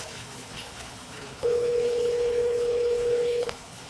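Telephone ringback tone heard from a smartphone held to the ear: one steady beep lasting about two seconds, starting a little over one and a half seconds in. The call is ringing and has not been answered.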